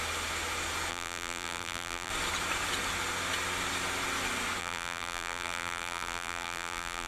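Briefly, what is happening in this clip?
Car engine and road noise heard from inside a moving car's cabin: a steady low rumble, with the engine's pitch rising and falling as the car changes speed.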